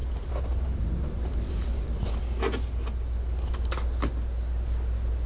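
A steady low hum, with a few light clicks and taps about two to four and a half seconds in.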